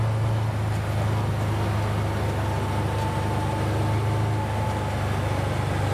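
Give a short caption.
Can-Am side-by-side UTV engine running while driving on a gravel road.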